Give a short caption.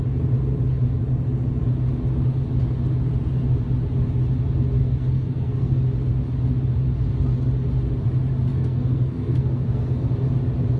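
Steady drone of an ATR 42-600's twin Pratt & Whitney PW127M turboprop engines and six-bladed propellers, heard from inside the cabin: a strong low hum with higher tones above it.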